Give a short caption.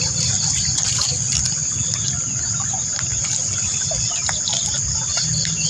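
Steady high chorus of night crickets, with scattered small clicks and rustles as a hooked fish is handled in wet grass.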